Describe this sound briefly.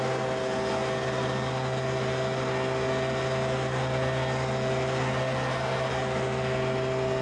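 Leaf blower running steadily at constant throttle, a loud engine drone with a rush of blown air, driving litter out of the grass.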